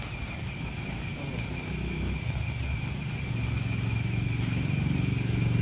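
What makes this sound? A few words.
engine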